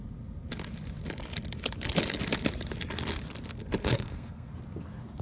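Crinkling and crumpling as a cover is fitted over a cooking dish, starting about half a second in and stopping near four and a half seconds in.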